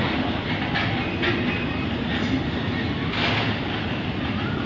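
Freight train of steel oil tank wagons rolling past: steady rumble of wheels on the rails, with several clacks as the wheels cross rail joints and a faint wheel squeal.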